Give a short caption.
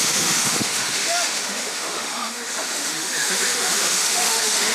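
Shallow surf washing and splashing, with many people's overlapping voices and wind on the microphone.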